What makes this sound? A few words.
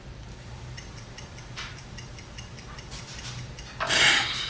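app timer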